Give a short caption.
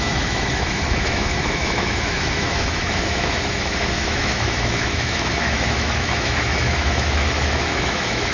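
Steady light rain falling on a backyard pool and its stone patio, mixed with the splash of the pool's spillway water features.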